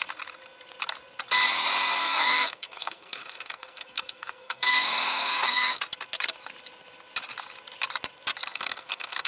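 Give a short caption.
Benchtop drill press boring 35 mm holes in plywood with a Forstner bit.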